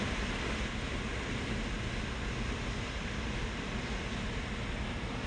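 Steady road and wind noise inside a car cruising at highway speed: tyre rumble with a wide rushing hiss.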